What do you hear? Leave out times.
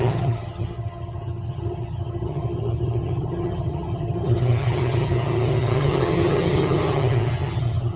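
A motor vehicle engine running steadily close by.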